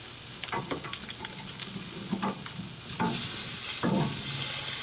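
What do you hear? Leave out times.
Steak and pork chop sizzling on a hot grill grate.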